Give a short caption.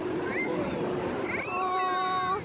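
Fairground ride background.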